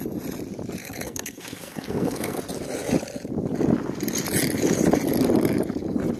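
Ice skate blades gliding and scraping over rough lake ice, swelling and fading stroke by stroke, with wind rumbling on the microphone.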